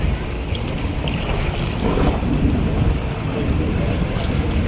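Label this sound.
wind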